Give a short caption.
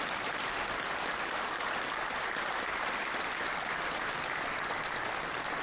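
Audience applauding steadily.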